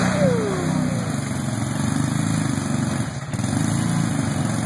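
Small engine of a monster-truck go-kart running under load as it drives through a creek and up the bank, its speed rising and falling.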